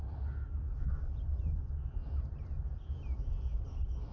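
Birds calling: a scatter of short, downward-sliding chirps and brief calls, over a steady low rumble.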